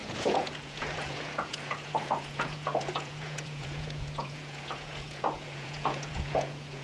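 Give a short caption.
Choppy wind-driven water lapping and slapping against the hull of a jon boat in irregular little splashes, over a steady low hum.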